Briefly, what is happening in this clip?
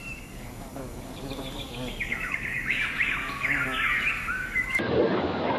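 Wild birds chirping and calling over forest ambience, many short, high chirps overlapping. The background changes suddenly several times as the recording is cut between scenes.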